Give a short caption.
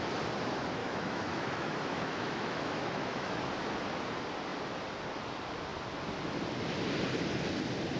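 Steady rushing noise of sea water and wind on the camera's microphone, with no distinct pitched sound. It shifts abruptly a few times where clips are cut together.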